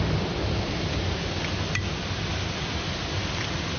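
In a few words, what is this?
stream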